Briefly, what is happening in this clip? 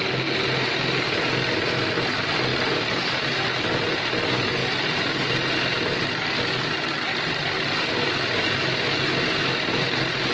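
Chauhan sewing machine stitching a seam at a steady speed.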